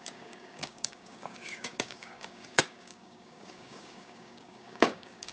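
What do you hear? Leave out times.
Clear plastic packing tape being picked loose, pulled off and pressed down onto a cardboard shipping box, giving irregular crinkles, crackles and short tearing snaps.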